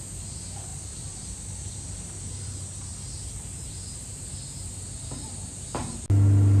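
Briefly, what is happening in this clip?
Steady high-pitched insect chorus over a low outdoor background rumble.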